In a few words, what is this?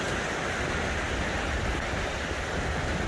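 stream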